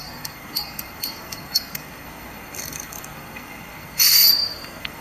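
DK 3000 spinning reel's drag clicker ticking as the spool is turned by hand against the drag: a few separate clicks with a bell-like metallic ring in the first two seconds, then a short, louder ringing run of clicks about four seconds in.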